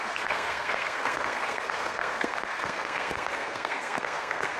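Studio audience applauding, many hands clapping steadily at a lively pace.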